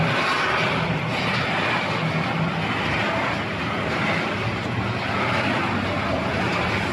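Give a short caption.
Snack production machinery running steadily: a rotating stainless-steel flavoring drum turns with puffed corn snacks tumbling inside, over a low motor hum.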